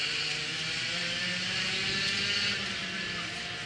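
Go-kart engine idling steadily, a low hum with a slightly wavering pitch and a hiss above it.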